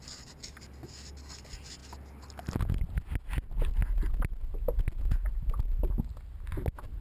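Underwater sound picked up through an ION Pro action camera's microphone. About two and a half seconds in, a loud, muffled low rumble of water begins, full of irregular knocks and clicks against the camera body.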